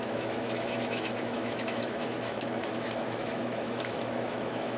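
A paint marker's nib scratching and tapping on a paper journal page as lines are drawn, with a few light ticks, over a steady low hum.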